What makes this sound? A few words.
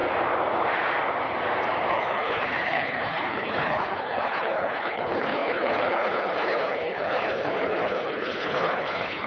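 jet engine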